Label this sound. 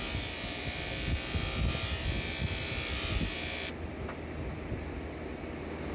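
hair clippers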